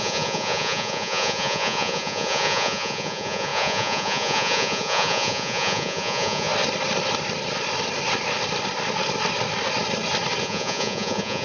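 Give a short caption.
Steady mechanical running noise of a train, with a constant hum.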